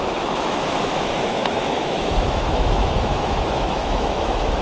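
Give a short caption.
White water of a shallow mountain-river riffle rushing and splashing over rocks close to the microphone: a loud, steady rush.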